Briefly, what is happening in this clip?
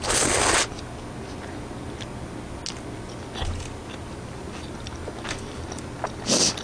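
A person eating buckwheat noodles close to a microphone.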